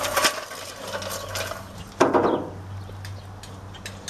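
Footsteps on a concrete driveway with light clicking and clattering handling noises, and one louder clatter about two seconds in.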